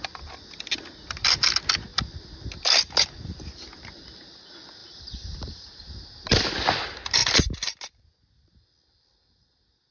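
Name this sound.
rifle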